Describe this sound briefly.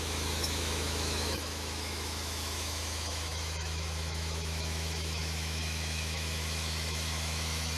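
Diesel engine of an Atlas Copco XAS37 portable air compressor running steadily.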